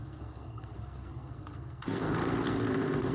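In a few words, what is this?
brush cutter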